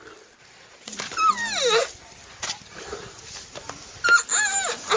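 Lions squabbling over a zebra kill: two loud, high-pitched calls that slide down in pitch, one about a second in and another near the end, over low growling.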